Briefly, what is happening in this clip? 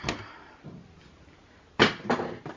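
Hands undoing the metal-buckled straps of a cardboard box and opening its lid.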